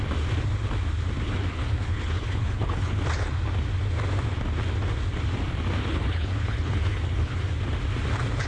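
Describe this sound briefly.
Strong wind buffeting the camera microphone of a Zanella ZR200 200cc motorcycle riding at speed in a cross wind.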